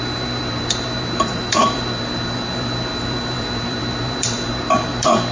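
AC motor driven by a KEB Combivert inverter on test, giving off a steady high-pitched whine over a low hum. Two quick groups of three sharp clicks come about a second in and again past the middle.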